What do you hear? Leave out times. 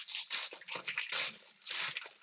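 The plastic wrapper of a Panini Prime Hockey card pack crinkling and tearing as it is ripped open by hand. It makes a quick, irregular run of crackling rustles.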